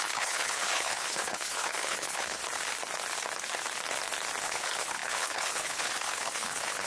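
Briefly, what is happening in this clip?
Steady rainfall.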